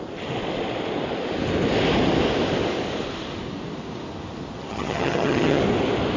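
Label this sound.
ocean waves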